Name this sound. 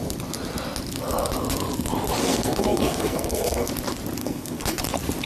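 wood fire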